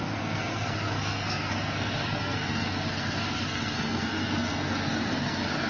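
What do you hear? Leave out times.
Heavy diesel engine of a loaded 12-wheel lorry running under load as it takes a hairpin bend.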